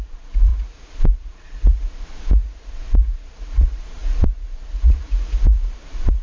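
A ridden horse's stride picked up by a helmet-mounted camera: a steady low thud about every two-thirds of a second as each stride jolts the rider, over a low wind rumble on the microphone.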